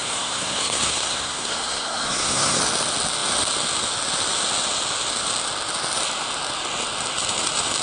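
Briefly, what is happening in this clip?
Small handheld blowtorch flame hissing steadily against a wedge of blue cheese, with the cheese sizzling and crackling as it melts and oozes.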